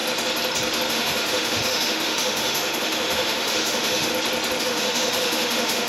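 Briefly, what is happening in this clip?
Heavy metalworking machine tool running steadily, with a continuous mid-pitched tone and a fast, dense rattle.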